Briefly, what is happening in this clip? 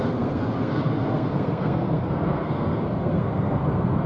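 Boeing 777-300ER's twin GE90-115B turbofans at climb power as the jet climbs out after takeoff and passes directly overhead: a loud, steady roar with a fan whine that slowly falls in pitch on the approach.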